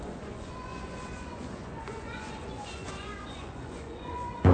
Soundscapes > Urban
Hie Shrine,Shichi-Go-San,Tsuri Taiko (RAW)
Late November of 2024, the visit of Hie Shrine in Tokyo. It's a great time cuz I saw the shrine hold the Shichi-go-san and a Japanese wedding at the same time. The recording carried a lot children sound : ) It's noisy but HAPPY.
japan, drum, ambiance, traditional, shrine, asia, background-sound, field-recording, ambience, soundscape, temple, background, cityscape, ambient, oriental, cinematic, tokyo, taiko